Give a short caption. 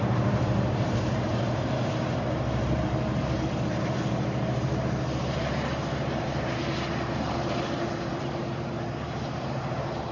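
Amtrak Pacific Surfliner passenger train departing, led by an F59PHI diesel locomotive: the engine drone grows louder as it comes past.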